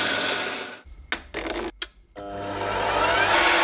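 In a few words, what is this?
power saw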